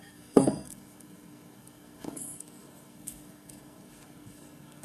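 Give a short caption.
Small metal padlock parts and an Allen key being handled and set down, making scattered light clicks and clinks.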